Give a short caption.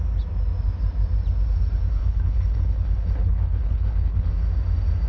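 Low, steady rumble with a faint engine hum from an approaching diesel freight train, still distant.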